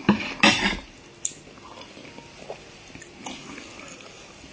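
A person eating a spoonful of rice: two short, loud mouth-and-spoon noises in the first second as the spoon goes into the mouth, then quiet chewing with a few faint clicks.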